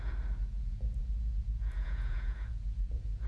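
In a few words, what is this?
breathing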